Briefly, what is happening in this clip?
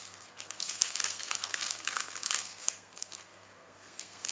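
Plastic packaging and tissue paper crinkling and rustling in the hands as a watch box is unpacked. It comes in several bursts.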